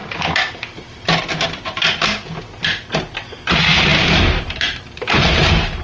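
Food processor run in two short pulses of about a second each, chopping fresh cranberries and raisins. Before them come light plastic clicks and knocks as fruit is dropped into the feed tube and the pusher is fitted.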